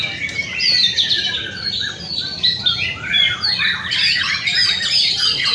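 Many caged white-rumped shamas (murai batu) singing at once, a dense, unbroken tangle of overlapping fast whistles, trills and chirps.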